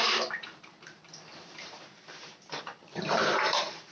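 Water sloshing and splashing in a plastic tub as a hand churns a toy turtle through it, with a louder swirl of splashing about three seconds in.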